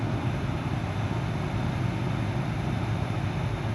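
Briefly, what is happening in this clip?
Steady rush of air streaming over a glider in flight, heard inside the cockpit under the canopy.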